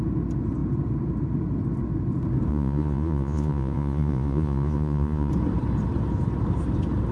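Steady low rumble of a Boeing 737 MAX 8 in flight, heard from inside the passenger cabin, with a faint steady hum above it.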